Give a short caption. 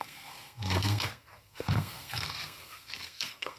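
Handling noise: a cloth sleeve rustling and brushing against the recording device in several short, irregular bursts.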